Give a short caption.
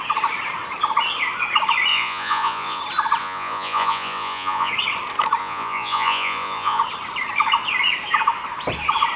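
Dense chorus of wild forest birds.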